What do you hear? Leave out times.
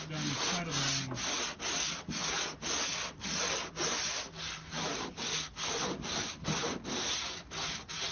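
Hand sanding with a 60-grit sanding block on a fiberglass-and-epoxy patch on a KR2S wing.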